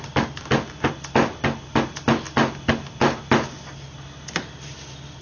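Clear acrylic stamp block with a frog stamp tapped repeatedly onto a Memento black ink pad to ink the stamp: about a dozen quick, even knocks over three and a half seconds, then one softer tap a second later.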